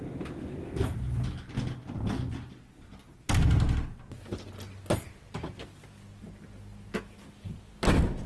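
A house's front door slammed shut with a heavy thud about three and a half seconds in, after soft movement noises, then a smaller click about a second and a half later. Near the end comes a second, louder slam as a hatchback's tailgate is shut.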